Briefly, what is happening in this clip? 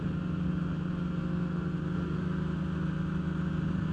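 Kolb Firefly ultralight's two-stroke engine and propeller droning steadily in cruise flight, with wind noise in the open cockpit.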